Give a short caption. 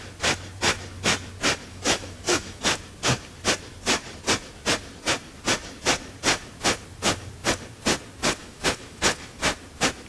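Yogic breath of fire, a pumping breath.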